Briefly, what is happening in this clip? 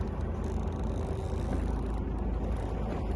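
A fishing boat's engine idling steadily, a constant low rumble with a few steady tones held throughout.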